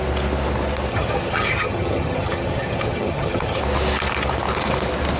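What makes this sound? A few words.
dog licking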